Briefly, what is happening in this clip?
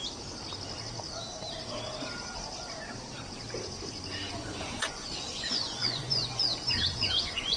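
White-rumped munia calling.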